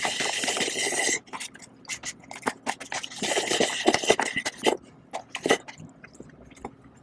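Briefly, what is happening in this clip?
Close-up eating sounds of instant cup noodles.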